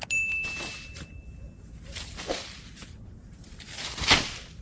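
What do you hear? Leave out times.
Shovelfuls of earth being scooped and thrown onto a dugout's log-and-tarp roof, with a shovel scraping into soil.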